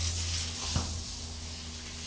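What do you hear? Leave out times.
Water spraying from a garden hose nozzle onto a horse's wet coat.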